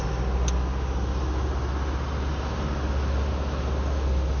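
Inside a moving vehicle's cabin: a steady low engine drone with road noise from tyres on a wet street. Two faint short ticks come under a second in.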